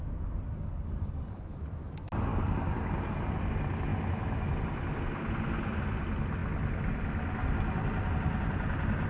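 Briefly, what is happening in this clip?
Outdoor street ambience: a steady hum of road traffic.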